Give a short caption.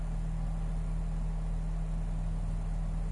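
City bus engine idling with a steady low hum, heard from inside the cabin while the bus stands still.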